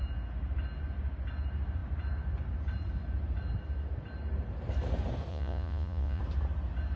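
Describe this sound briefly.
Steady low rumble of a Union Pacific GE Evolution-series (GEVO) diesel locomotive leading a work train, slowly growing louder as it approaches. A few brief, fainter sounds come through on top of it.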